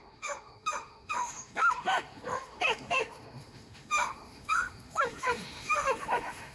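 A dog barking over and over in short, excited barks, about two a second, with a brief pause midway.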